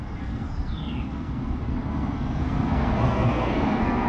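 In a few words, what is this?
background noise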